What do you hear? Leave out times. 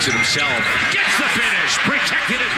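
NBA television broadcast audio: a commentator talking over arena crowd noise, with a basketball bouncing on the court.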